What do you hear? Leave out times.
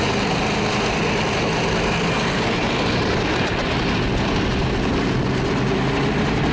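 Snowmobile engine running steadily at travelling speed, heard from the cargo sled it is towing, over a steady rushing noise.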